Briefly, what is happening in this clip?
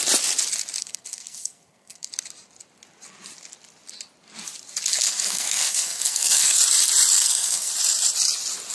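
Dry fallen leaves crackling and rustling underfoot in irregular bursts.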